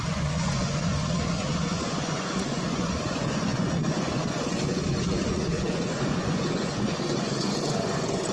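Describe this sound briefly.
Airbus A320 jet engines running at low taxi power as the airliner rolls past, a steady rumble that swells and fades irregularly.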